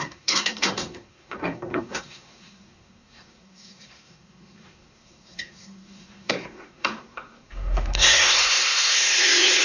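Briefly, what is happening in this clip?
Steel saw chain links rattling and metal parts clicking as the chain is fitted onto a chainsaw bar and the bar nuts are tightened with a wrench.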